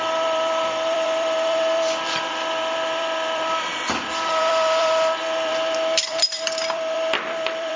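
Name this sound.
press motor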